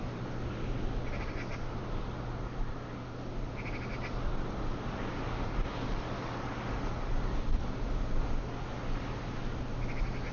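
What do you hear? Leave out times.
Steady low drone of a large ship's engines under way.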